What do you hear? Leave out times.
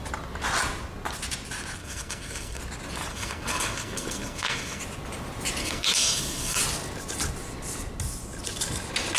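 A sheet of lined notebook paper being handled and folded by hand.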